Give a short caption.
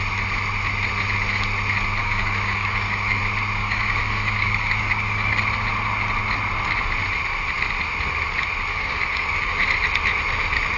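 Steady road and wind noise of a car driving on a wet road, picked up by a camera mounted low on the car's side: tyre hiss and wind rush on the housing.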